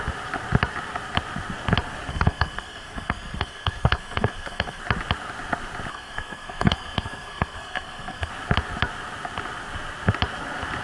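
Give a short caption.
A bicycle rolling along a paved path.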